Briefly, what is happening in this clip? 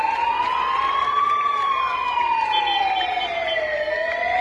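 Civil protection ambulance siren sounding a slow wail.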